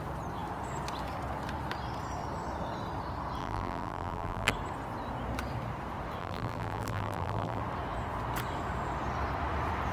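Outdoor ambience: a steady low rumble with faint distant bird calls and a scattering of small clicks, one sharp click about four and a half seconds in.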